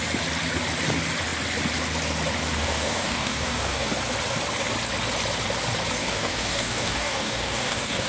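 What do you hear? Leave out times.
Small rock-garden waterfalls: water spilling in thin cascades over rocks into shallow pools, a steady rush and trickle.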